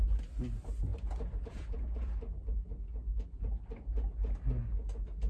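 A room creaking and small objects rattling as the building shakes in an earthquake: fast, irregular clicks and ticks over a low rumble.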